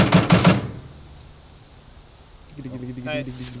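Starter cranking the diesel engine of an early-1960s John Deere crawler loader on 24 volts, turning it over with an even beat of about five pulses a second that stops abruptly about a second in.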